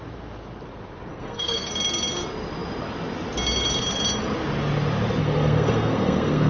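Steam locomotive whistle giving two short toots about a second apart; it is most likely the two-tone whistle of the Talyllyn Railway's 0-4-2T tank engine No. 7 'Tom Rolt'. After the second toot a low rumble grows louder.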